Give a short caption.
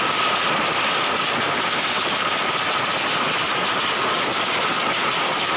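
Modified drag motorcycle engine running very loudly at steady high revs, with a thin, steady high whine over it and no change in pitch.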